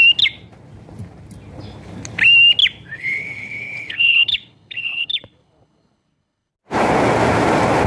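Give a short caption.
Caged prenjak (prinia) singing. A few scattered chirps, a brief pause.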